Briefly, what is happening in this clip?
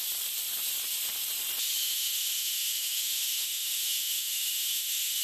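Stovetop pressure cooker whistling: steam blasting out from under its weight valve in a loud, steady hiss. This is the seventh whistle, the count at which the cook turns off the heat.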